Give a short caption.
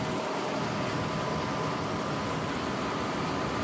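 John Deere combine harvesting soybeans, heard from outside the cab.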